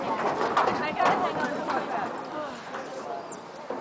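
Indistinct talking, loudest in the first two seconds and then fading off.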